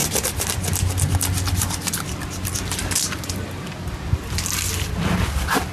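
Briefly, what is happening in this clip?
Knife blade slicing through a large fish's skin and flesh on a wooden board.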